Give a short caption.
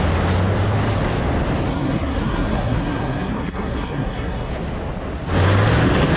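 Pickup truck engine pulling under load while an overturned junk car is dragged on its roof along a gravel road, giving a loud, steady scraping rumble.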